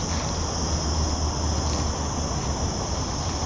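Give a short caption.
A steady, even chorus of insects buzzing in dry summer vegetation.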